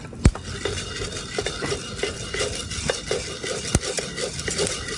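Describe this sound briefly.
Coffee beans being roasted and stirred with a wooden spatula in a round-bottom cast-iron pot: continuous rattling and scraping of the beans, over the steady hiss of a camping gas burner.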